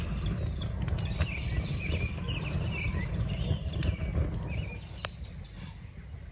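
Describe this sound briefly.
Campfire crackling with scattered sharp pops over a steady low rumble, with birds chirping in the background.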